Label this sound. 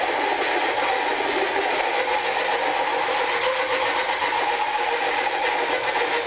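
drill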